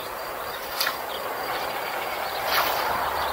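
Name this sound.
scythe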